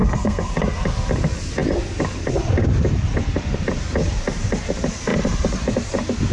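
Footsteps of several people walking along a marina dock, irregular clicks and taps a few times a second, over a steady low rumble.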